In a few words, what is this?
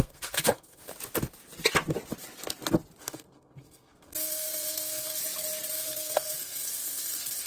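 sink water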